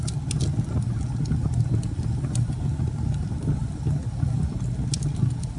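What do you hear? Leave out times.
Wood fire burning in a fireplace: scattered crackles over a steady low rumble.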